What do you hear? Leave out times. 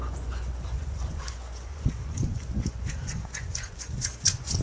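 Dogs running and scuffling on thin snow over grass.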